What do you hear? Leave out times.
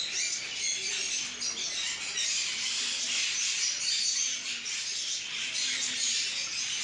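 A large flock of caged budgerigars chattering and squawking all at once, a continuous, noisy high-pitched twittering with no break.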